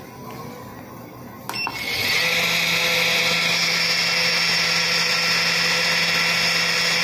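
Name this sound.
CNC spindle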